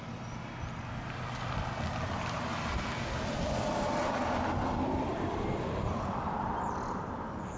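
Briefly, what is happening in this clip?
A car driving past.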